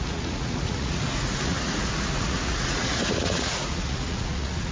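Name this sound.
water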